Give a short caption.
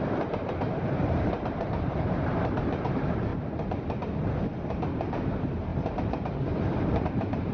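Container freight train rolling past, its steel wheels clicking over the rail joints amid a steady rattle of the wagons.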